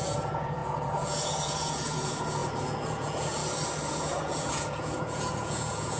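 Steady low drone of construction-site machinery at work, under a constant hiss, with no distinct knocks or clanks.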